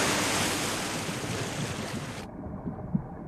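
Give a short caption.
A car sinking underwater in a drama soundtrack.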